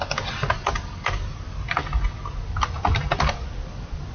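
Computer keyboard typing: a dozen or so faint, irregular key clicks.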